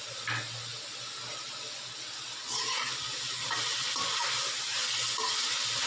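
Shredded vegetables sizzling in oil in a large metal karahi. From about two and a half seconds in, a spatula stirs and tosses them, scraping and clinking against the pan several times.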